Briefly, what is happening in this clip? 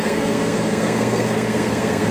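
Diesel truck engine idling steadily.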